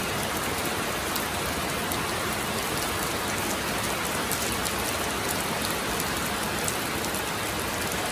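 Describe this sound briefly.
Steady rain falling, an even, continuous hiss.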